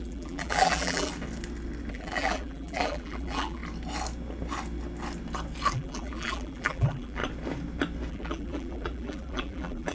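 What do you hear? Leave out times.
Close-miked biting and chewing of crispy breaded fried shrimp, a dense run of crackly crunches.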